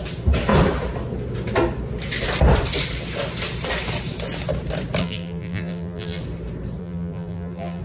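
Scattered light knocks and one sharp thump about two and a half seconds in, followed by small crackling clicks of a plastic water bottle being handled.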